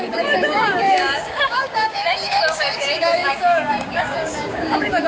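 Speech only: young women chatting.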